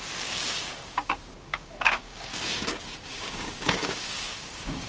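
Handling noise in a cardboard box: a brief rustle, then a string of light clicks and knocks as hard cast-resin orgonite pieces are picked up, knocked together and set back in the box.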